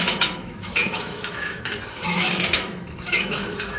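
Metal swing creaking and clinking in a steady back-and-forth rhythm, about once a second, as it sways with people on it.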